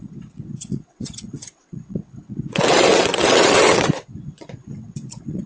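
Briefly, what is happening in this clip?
Electric domestic sewing machine stitching lace trim onto fabric.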